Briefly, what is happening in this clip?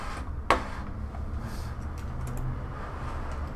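Sharp computer clicks.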